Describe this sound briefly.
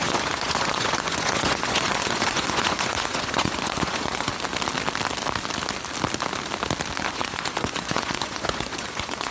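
Heavy rain falling on a tent, heard from inside.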